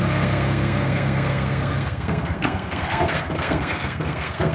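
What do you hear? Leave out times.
A motor vehicle's engine running.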